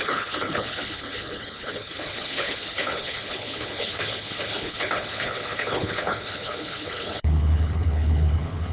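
Steady sizzling hiss of food frying, with scattered light clicks of kitchen utensils. About seven and a half seconds in it cuts off suddenly and a low hum takes over.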